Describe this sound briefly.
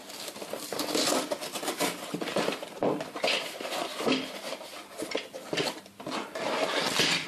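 A cardboard toy box being opened by hand, its flaps scraping and tearing, and sealed plastic bags of small parts crinkling as they are handled, in irregular rustles and clicks with a few louder flurries.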